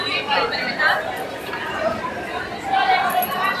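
Chatter of shoppers and vendors: many voices talking over one another in a busy market, with no single voice standing out.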